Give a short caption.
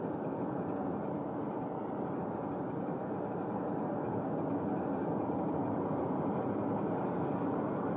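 Steady road noise of a car cruising at highway speed, heard from inside the cabin: tyres rolling on asphalt with engine and wind hum.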